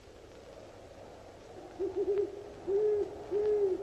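An owl hooting: a quick run of three short hoots about two seconds in, then two longer hoots at the same pitch.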